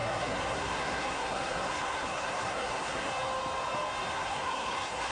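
Arena goal horn sounding one long, steady blast over a cheering crowd, signalling a goal just scored. The horn's pitch dips briefly as it starts, then holds for about six seconds.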